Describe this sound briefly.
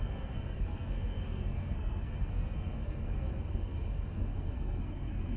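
Steady low rumble and hiss of harbour ambience, with faint thin high whining tones over it.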